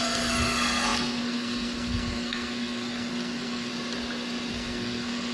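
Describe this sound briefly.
Restored Crescent Machine Company angle band saw, built around 1915–1920 and fitted with a new blade, running with a steady hum while ripping a thin strip of wood.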